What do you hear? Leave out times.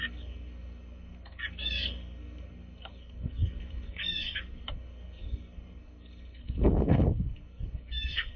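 Wild songbirds calling at a winter feeder.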